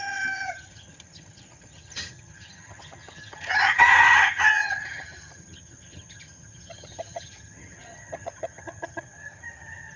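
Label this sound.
rooster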